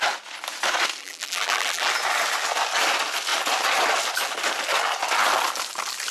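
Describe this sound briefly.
Dense crackling and rustling of wrapped candies and plastic candy packaging being handled and tipped onto a pile.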